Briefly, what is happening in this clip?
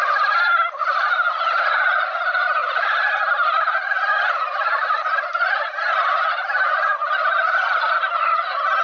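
Dense breeding chorus of Korean brown frogs: many overlapping low croaking calls merged into a continuous, unbroken din, with faint short high chirps now and then.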